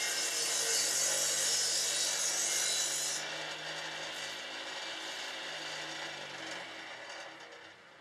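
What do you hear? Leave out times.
Homemade sawmill cutting lengthwise through a white mangrove log as the saw head is pushed along: a steady cutting noise over a motor hum.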